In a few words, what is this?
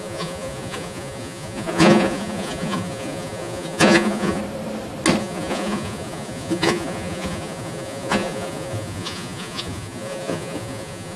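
fruit in glass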